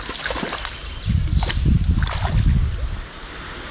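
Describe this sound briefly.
Flowing stream water with scattered splashes and rustling crackles.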